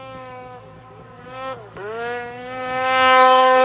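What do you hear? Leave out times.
Snowmobile engine running at high revs.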